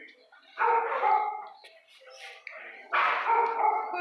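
A dog barking in a shelter kennel: two bouts of barking, one about a second in and one about three seconds in.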